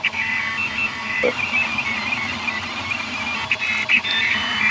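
Orion Delta 3D printer printing, its stepper motors whining in short tones that keep changing pitch as the belts drive the print head back and forth, over a steady low hum.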